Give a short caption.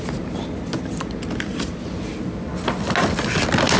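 Handling noise of plastic body-spray bottles being picked up and set down: faint clicks and rustles.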